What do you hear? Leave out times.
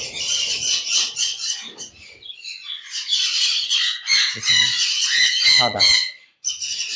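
A flock of caged budgerigars, Hagoromo (frizzled-feather) budgies, chattering and warbling continuously.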